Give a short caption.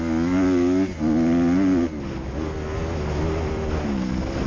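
Dirt bike engine revving up and falling back over and over as the rider works the throttle and gears along a trail, heard close up from the rider's helmet.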